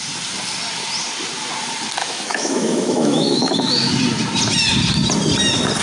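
High-pitched animal calls in the second half: one note rises and is held, then several quick falling chirps follow, over a low rustling. Two sharp knocks come shortly before the calls.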